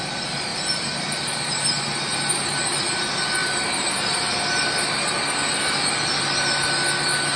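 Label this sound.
train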